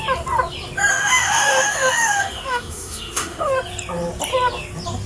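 Chickens clucking in many short calls, with a rooster crowing once from about a second in.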